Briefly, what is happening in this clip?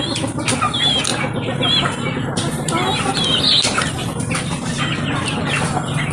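Backyard chickens clucking, with repeated short, high, wavering peeps.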